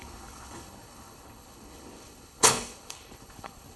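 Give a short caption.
Shell of a boiled balut duck egg being cracked and picked off by fingers.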